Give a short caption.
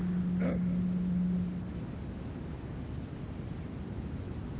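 Lo-fi cassette demo recording of heavily distorted extreme metal: a dense wall of distorted noise.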